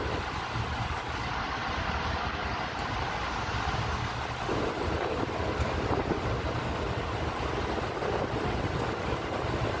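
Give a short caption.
Steady low rumble of a vessel's engines on the open deck at sea, with wind buffeting the microphone.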